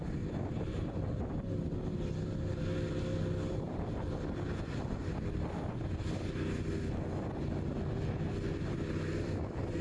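Street-stock pickup truck's engine running hard as it drives through a mud bog pit, with wind buffeting the microphone.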